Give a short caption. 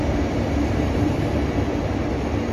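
Electric multiple unit running along the station tracks, its wheels rumbling steadily on the rails.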